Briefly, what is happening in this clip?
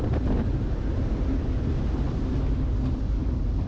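Onboard ride noise of the Steel Taipan launched roller coaster train running along its track: wind rushing over the mounted camera's microphone with a deep rumble of the wheels.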